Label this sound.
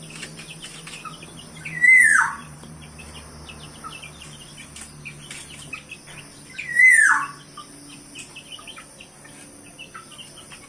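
oriole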